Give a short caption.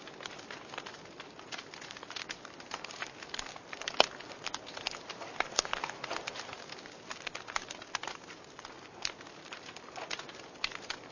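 Wood fire crackling in a wood stove: irregular sharp pops and snaps over a faint hiss.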